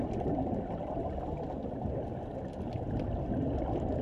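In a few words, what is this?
scuba bubbles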